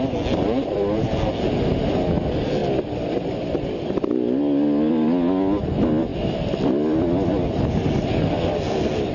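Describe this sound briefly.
Two-stroke motocross bike engine heard close up from the bike itself, revving hard and dropping off again and again as the rider accelerates, shifts and backs off around the dirt track.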